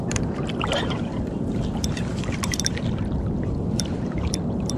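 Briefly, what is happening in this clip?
Shallow river current rushing and gurgling around a wading angler's legs, with scattered small drips and splashes.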